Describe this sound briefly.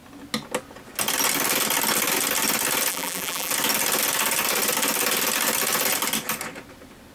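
COPAL quartz large flip clock with its time cards flapping over rapidly as the time is advanced by hand: a continuous fast clatter of flipping cards.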